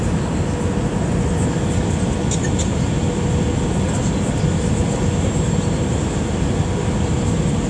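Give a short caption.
Airbus A319 cabin noise during the descent for landing: a steady low rush of engines and airflow heard through the fuselage, with a faint steady hum on top.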